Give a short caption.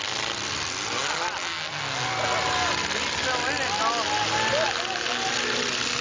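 Demolition derby compact cars' engines revving, their pitch rising and falling again and again as the cars push and ram in the mud, over the steady din of a large crowd.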